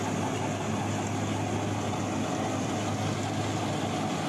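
Mahindra Arjun Novo 605 tractor, fitted with a turbo, running steadily under load while driving a straw reaper through wheat stubble: a steady low engine note mixed with the reaper's running machinery.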